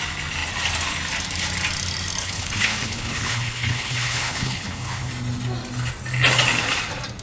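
Socket wrench ratcheting and clicking on the lug nuts of a car wheel fitted with wheel adapters, over a steady low hum, with a louder rush of noise about six and a half seconds in.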